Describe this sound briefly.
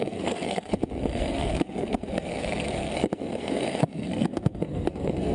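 Fireworks display: a continuous, dense barrage of bangs and crackles, the explosions following one on top of another with no break, heavy in the low end.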